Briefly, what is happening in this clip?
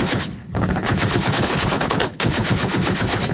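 M2A2 Browning .50-caliber heavy machine gun on a tripod, firing about a dozen bursts of automatic fire.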